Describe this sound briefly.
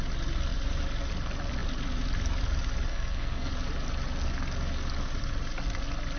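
Small 9.9 hp kicker outboard running steadily at trolling speed, with water washing past the boat's hull.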